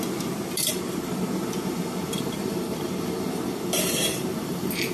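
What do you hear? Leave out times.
Steady roar of a kerosene pressure stove's burner heating an aluminium kadai of oil, broken by a few sharp metal clinks.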